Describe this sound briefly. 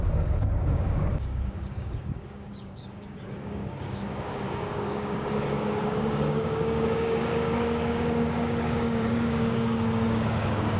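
A 1982 Mack R-Series truck's Mack diesel engine, heard from inside the cab as a loud steady drone while driving.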